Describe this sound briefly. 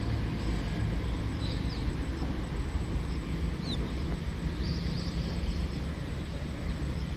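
Outdoor ambience: a steady low rumble with scattered short bird chirps.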